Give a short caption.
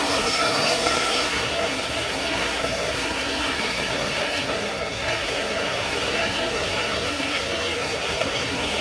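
Heavy diesel engines held at high revs under load, a steady, even engine note, as a truck stuck in soft soil is pushed from behind by a road roller. The effort does not free the truck.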